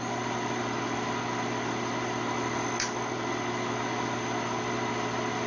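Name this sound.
film projector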